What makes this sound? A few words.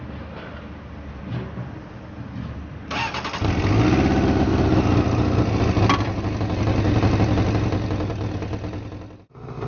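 motorcycle engine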